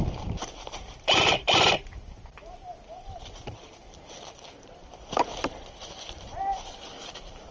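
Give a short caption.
Systema PTW airsoft rifle firing close to the microphone in strings of quick single shots.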